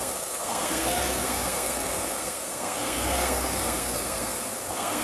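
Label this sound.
rowing machine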